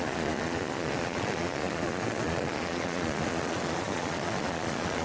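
Steady rush of a flowing river.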